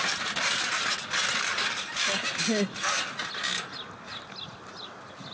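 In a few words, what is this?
trampoline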